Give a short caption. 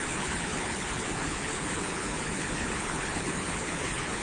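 Steady rain falling, an even hiss with no separate drops or gusts standing out.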